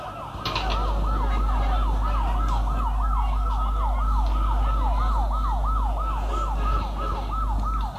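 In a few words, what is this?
siren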